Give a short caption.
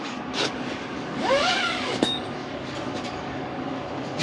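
Steady rushing noise of a Zero Breeze Mark II battery-powered compressor air conditioner running inside a canvas tent.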